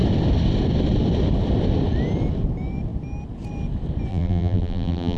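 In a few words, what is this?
wind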